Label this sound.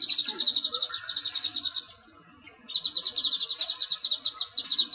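chirping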